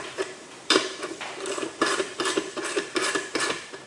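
Hand ratchet with a 5/16 socket clicking in quick, irregular runs as bolts are run into a garage door opener's metal mounting bracket, left loose for now.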